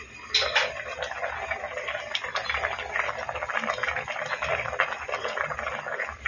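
Fish curry boiling hard in a wide aluminium pan, a dense, steady bubbling and spitting. Two sharp clinks sound about half a second in.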